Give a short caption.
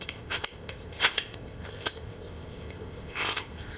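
Flexcut detail knife slicing small chips from a soft basswood block by hand: a string of short, crisp, irregularly spaced cutting snicks.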